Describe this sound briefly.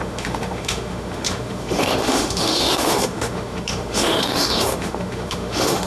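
Close-miked eating of deep-fried shrimp toast (menbosha): the crisp fried bread crunches loudly in several bites, with chewing and small clicks between them.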